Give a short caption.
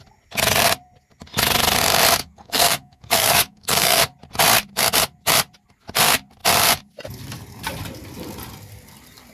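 Cordless impact wrench, a DeWalt XR, firing in a dozen or so short bursts as it runs wheel nuts onto a car's rear wheel studs. Scattered clicks and knocks come before them.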